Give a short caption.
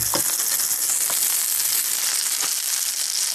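Hamburger patty sizzling in hot grease in a cast-iron skillet, a steady hiss with scattered sharp crackles.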